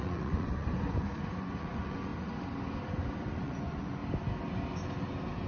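Rice combine harvester's engine running steadily as the machine drives along a muddy field track.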